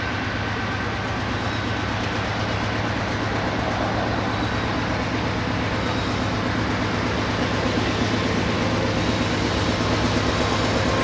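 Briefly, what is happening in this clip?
Canadian Pacific diesel freight locomotives approaching, their engines running and growing steadily louder as the train draws near.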